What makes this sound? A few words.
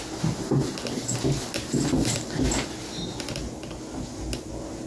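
footsteps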